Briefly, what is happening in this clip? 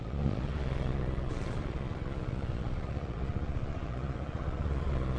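Honda Forza 350 scooter's single-cylinder engine running steadily as it is ridden slowly.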